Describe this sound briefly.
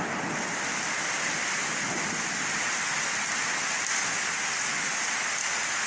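Heavy rain pouring in a steady hiss during a summer thunderstorm.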